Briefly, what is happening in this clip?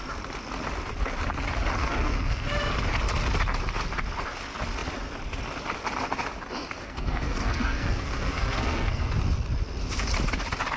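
Mountain bike riding down a dirt and gravel trail: tyres running over the ground, with knocks and rattles from the bike over rough spots and wind buffeting the microphone.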